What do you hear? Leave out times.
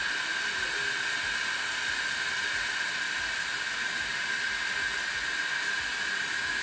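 Small replacement cooling fan in an Opus BT-C3100 battery charger, running at speed: a steady high whine over a rush of blown air. It blows hard, "like a steam locomotive", and the owner judges it to be spinning too fast and too loud.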